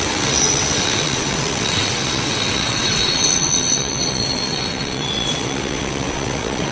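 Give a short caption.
São Paulo Metro train rolling along the platform with a steady low rumble.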